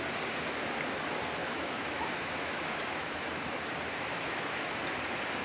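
Steady rush of water from a rocky mountain stream and waterfall, an even hiss with no pauses. A single sharp click stands out about two and a half seconds in.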